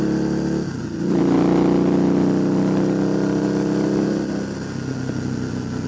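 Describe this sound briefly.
Harley-Davidson V-Rod's liquid-cooled V-twin engine running under way. The revs climb in several rising sweeps.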